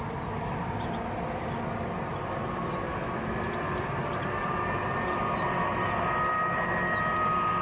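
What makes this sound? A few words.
diesel locomotive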